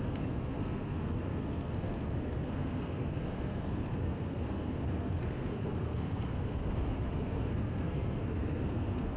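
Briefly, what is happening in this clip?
Heavy rain during a storm, a steady, deep rushing noise that carries on without a break.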